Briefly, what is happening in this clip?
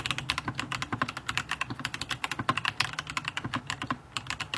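Dareu Z82 mechanical keyboard with Dareu Blue Sky V2 switches and round keycaps being typed on fast and without pause: a dense, steady stream of keystroke clacks.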